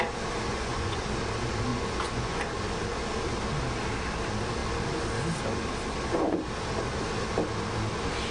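A steady fan-like rushing noise, with a few light clicks and one louder clunk about two-thirds of the way through as parts around the fuel rail are handled.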